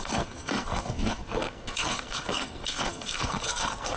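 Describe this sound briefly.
Close-miked biting and chewing of hard frozen ice chunks: dense, rapid crunching and crackling.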